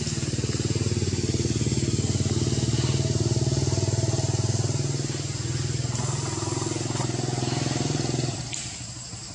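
An engine running steadily close by, a rapid low throb, which cuts off about eight and a half seconds in, leaving a quieter background.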